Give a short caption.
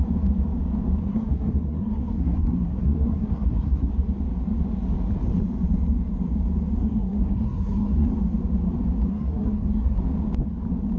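Steady wind rumble and road noise on the microphone of a camera moving along with a road bicycle at riding speed.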